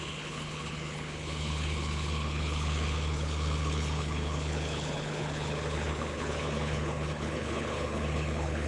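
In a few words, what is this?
passenger train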